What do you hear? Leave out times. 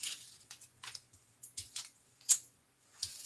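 Light, scattered clicks and taps of thick cardboard die-cut pieces being picked up and set down on a tabletop.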